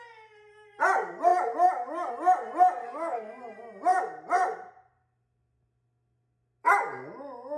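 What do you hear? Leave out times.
Alaskan Malamute howling, a run of long howls, each wavering up and down in pitch, with two short silent breaks.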